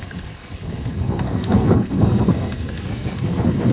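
Low, irregular rumbling noise of wind and handling on a camera's microphone, growing louder about a second in.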